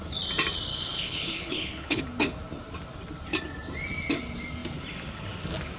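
Hot liquid poured from a small kettle into a cup, a hissing splash that steps down in pitch over about two seconds. It is followed by several sharp clinks and knocks as metal cookware is handled and set down at a campfire.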